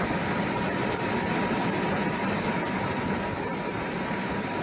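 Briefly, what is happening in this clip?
Helicopter running.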